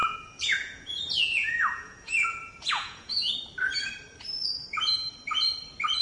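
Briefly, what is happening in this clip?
Samyong songbird singing without a break in energy.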